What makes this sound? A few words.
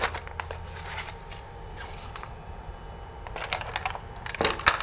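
plastic packaging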